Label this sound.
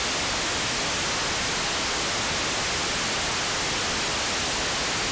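radio static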